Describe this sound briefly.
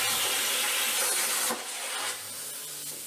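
CNC plasma cutter cutting steel plate: a steady, loud hiss of the plasma arc and air jet.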